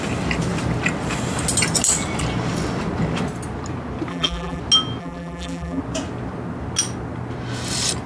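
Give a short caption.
Metal cutlery clinking and tapping against ceramic bowls at a meal, a scattered handful of light clinks, some with a brief ring.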